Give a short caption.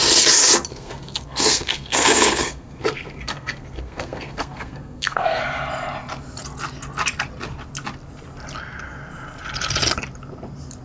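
A person eating ramyeon noodles with bean sprouts: loud noodle slurps at intervals, with wet chewing and the crunch of bean sprouts between them.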